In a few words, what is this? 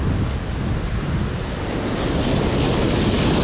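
ocean waves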